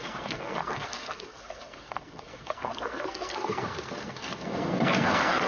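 Water lapping and trickling, with small irregular drips, swelling to a louder wash of water about four and a half seconds in.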